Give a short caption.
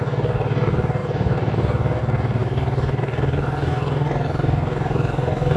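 Inboard engine of a motorized outrigger boat (bangka) running steadily under way.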